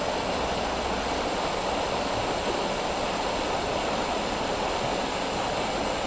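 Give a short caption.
Steady rush of a fast-flowing river running over rocks.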